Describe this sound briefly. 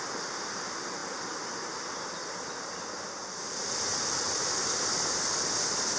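Running water.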